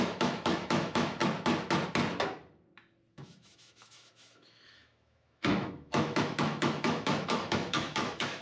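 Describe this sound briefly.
A body hammer strikes the sheet-steel floor panel edge against a hand-held dolly, hammer-on-dolly work to stretch and form the metal.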